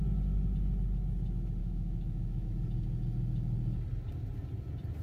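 Semi truck's diesel engine and road noise heard inside the cab while driving, a steady low drone. The deep engine note drops off about four seconds in.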